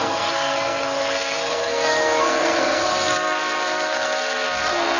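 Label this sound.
train horn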